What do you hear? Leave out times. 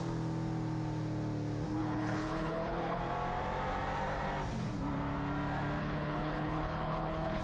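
ProCharger-supercharged 1970 Chevrolet Chevelle engine pulling hard, heard from inside the cabin. Its note climbs and falls back several times as it accelerates.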